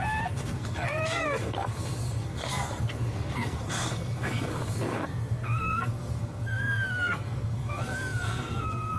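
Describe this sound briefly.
Boxer bitch whining in labour as she delivers a puppy: a run of short rising whimpers.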